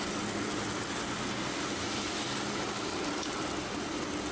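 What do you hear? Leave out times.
Fried rice being stir-fried in a metal wok.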